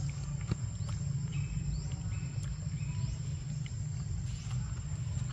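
Outdoor forest ambience: scattered short bird chirps and quick rising whistles over a steady thin high tone and a low rumble, with one sharp click just under half a second in.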